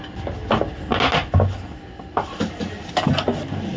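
Plastic housing of a Singer electric room heater knocking and clattering as it is handled and set upright on the workbench: a few sharp knocks, the loudest about a second in, followed by a dull thump.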